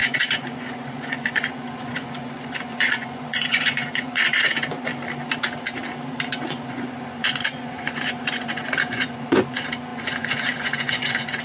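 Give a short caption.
Metal clicking and rattling as the wing nuts on a stainless-steel autoclave's swing-bolt lid clamps are spun loose and the bolts knock against the lid rim, in bursts of quick clinks, over a steady low hum.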